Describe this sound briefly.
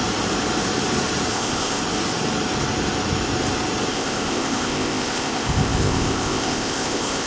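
Steady whooshing hum of an electric fan or blower running, with a faint steady whine held at one pitch.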